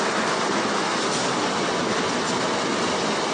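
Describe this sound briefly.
Steady rushing outdoor background noise with a faint low hum beneath it.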